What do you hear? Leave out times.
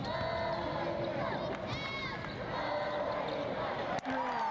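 Live college basketball game in an arena: the ball bouncing on the hardwood as it is dribbled, sneakers squeaking on the court, and players and the crowd calling out. The sound starts abruptly.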